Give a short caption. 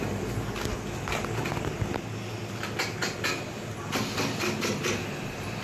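A knife scraping and clicking against a singed mutton trotter in irregular sharp strokes, over a steady low rumble.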